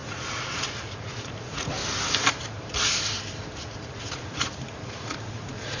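Hands rubbing and pressing painter's tape down onto foam board inside the back of a canvas: a few faint, soft swishes of rubbing, the clearest about one and a half and two and a half seconds in.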